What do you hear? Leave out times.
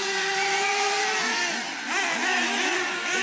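Several nitro-powered 1/8-scale Losi late model RC cars lapping the track, their small glow-fuel engines whining and revving up and down over and over as they brake into and power out of the turns.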